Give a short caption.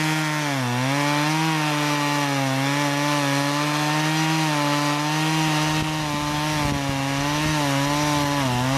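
Two-stroke chainsaw running at full throttle as it cuts into the trunk of a standing dead tree.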